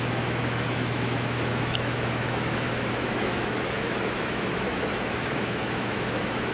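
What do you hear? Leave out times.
Aquarium filters and air pumps running: a steady rushing noise with a constant low hum.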